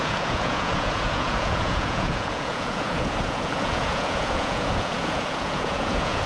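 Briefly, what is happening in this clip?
River water rushing and splashing in a steady, continuous flow, with a few brief low rumbles.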